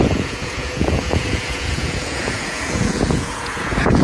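Wind buffeting the microphone in uneven low gusts, with a faint steady hum underneath.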